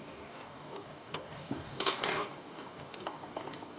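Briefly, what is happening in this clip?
Metal clinks and scrapes as the steel slide plate on a Pfaff 1245 industrial sewing machine bed is slid and handled.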